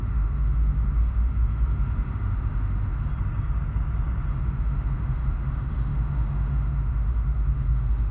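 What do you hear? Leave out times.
Steady low road and engine rumble heard inside the cabin of a moving Volkswagen Polo.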